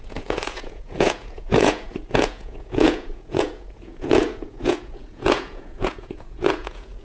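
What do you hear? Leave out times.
Close-miked biting and chewing of dry matcha ice chunks.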